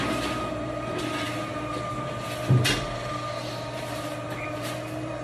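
An oven door handled as a baking tray goes in: a short clattering noise near the start, then a sharp knock about two and a half seconds in as the door shuts. A steady low hum runs underneath.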